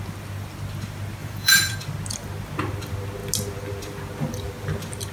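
Metal spoon clinking against a ceramic bowl while eating curry: one sharp ringing clink about one and a half seconds in and a lighter clink a couple of seconds later, with a few faint ticks over a quiet, steady room hum.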